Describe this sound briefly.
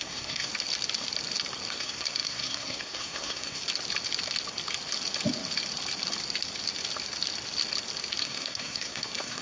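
Underwater ambience on a rocky reef picked up by a submerged camera: a steady, dense crackle of tiny clicks, with three brief low sounds spread through it.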